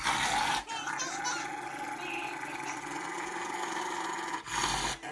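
Rottweiler growling and grumbling in a long, continuous rumble as its nails are clipped, a sign of the dog protesting the nail trim. It breaks briefly about a second in and again near the end.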